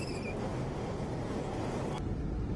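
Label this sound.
wind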